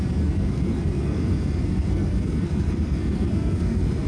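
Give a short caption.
Inside the cabin of a taxiing Boeing 737-700: its CFM56-7 turbofan engines at taxi power with a steady low rumble.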